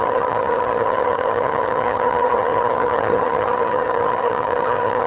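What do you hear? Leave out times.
2018 RadRover electric fat-tire bike cruising at steady speed on pavement: a steady whine from its hub motor and tyres over road and wind noise.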